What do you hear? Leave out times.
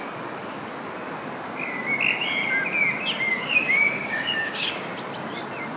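Shallow stream running steadily over stones, with songbirds singing in several bursts of chirps.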